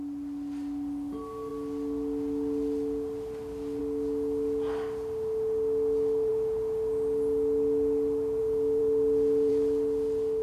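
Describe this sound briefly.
Two crystal singing bowls sung with mallets around their rims.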